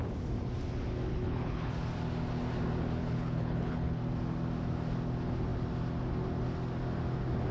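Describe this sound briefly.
Small open motorboat's engine running steadily at cruising speed, with the rush of water along the hull and wind.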